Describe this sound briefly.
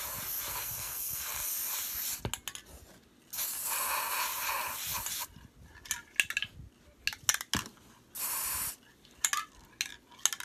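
Aerosol spray-paint can spraying in several hissing bursts.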